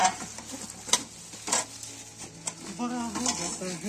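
Black plastic carrier bag crinkling and rustling as hands rummage inside it, with a few sharp crackles, the loudest near the start.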